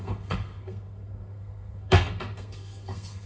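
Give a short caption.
Wire whisk stirring flan custard in a saucepan.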